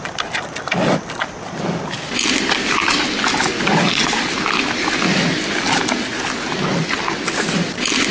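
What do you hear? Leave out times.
Giant panda chewing leafy bamboo: sharp separate crunches and snaps.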